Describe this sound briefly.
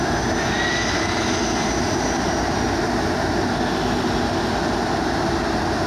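Antonov An-124's jet engines running as it taxis.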